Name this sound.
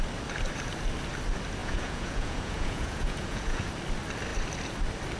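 thumping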